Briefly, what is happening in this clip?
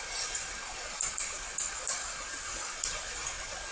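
Typing on a computer keyboard: irregular keystrokes in several short runs with pauses between them.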